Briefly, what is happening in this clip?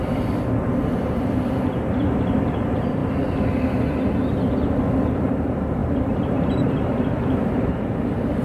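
Diesel locomotives of a Norfolk Southern freight train running across a steel truss railroad bridge.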